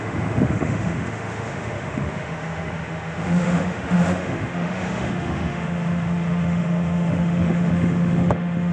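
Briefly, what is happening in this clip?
XCMG XT740 skid steer loader's diesel engine running at a steady idle.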